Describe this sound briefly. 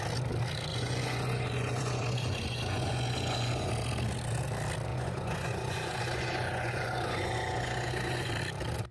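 Scroll saw running with a fine #3 blade cutting through a wooden board.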